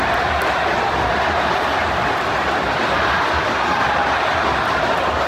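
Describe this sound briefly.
Crowd noise from a packed football stadium: the massed voices of thousands of supporters, steady and dense throughout.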